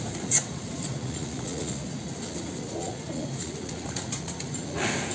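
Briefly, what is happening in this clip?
Domestic pigeons cooing softly in a loft cage.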